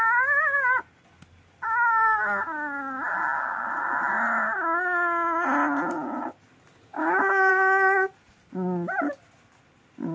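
A puppy crying in a series of high, wavering whines and howls, about seven cries with short pauses between, the last two brief. It cries in distress as parasites embedded in its ear are pulled out with tweezers.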